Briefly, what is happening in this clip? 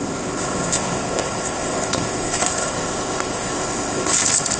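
Small bell on a cat-teaser toy jingling in short, irregular shakes, a dozen or so brief jangles with pauses between.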